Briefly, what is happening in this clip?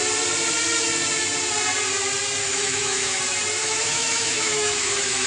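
Parrot Bebop quadcopter drone flying, its four propeller motors whining with a pitch that keeps rising and falling as it manoeuvres.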